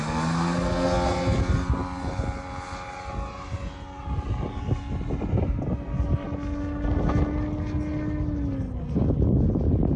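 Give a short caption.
The DA-200 four-cylinder boxer gas engine of a 40%-scale Extra 330 LX model airplane is opened up for the takeoff roll.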